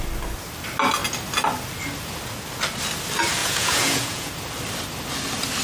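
A few light clicks and taps, then a soft rustle, as a jade pendant necklace is handled in a silk-lined jewellery box.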